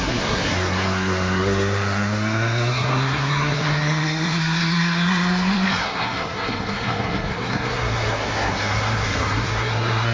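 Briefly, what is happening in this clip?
Hirth two-stroke kart engine under hard acceleration.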